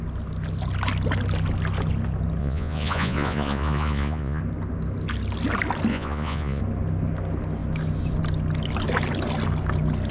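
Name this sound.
paddle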